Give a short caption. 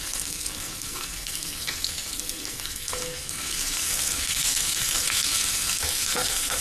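Sliced onions hitting hot oil in a nonstick frying pan and sizzling steadily, stirred with a wooden spatula that gives short taps and scrapes against the pan.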